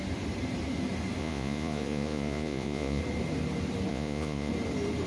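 Steady cabin noise of a parked airliner during boarding: the even rush of the air-conditioning with a low hum and a thin constant whine, and faint voices in the background. The sound drops out for an instant at the very start.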